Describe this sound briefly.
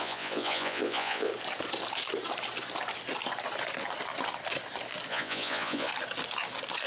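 Dogs chewing carrots: many irregular, short crunches with wet, slobbery mouth sounds.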